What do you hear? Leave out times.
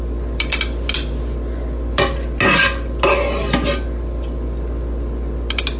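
A metal spoon and a plastic spatula knock and scrape against a pan while seafood is served, in scattered short clinks and scrapes over a steady faint hum.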